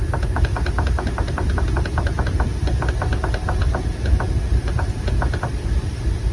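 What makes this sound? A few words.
button presses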